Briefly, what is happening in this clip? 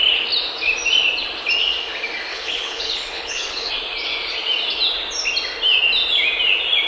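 Birds chirping and peeping, many short high notes overlapping in a continuous chorus over a steady background hiss.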